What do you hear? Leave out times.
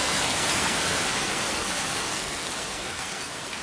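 Steady rain falling, an even hiss that slowly fades away.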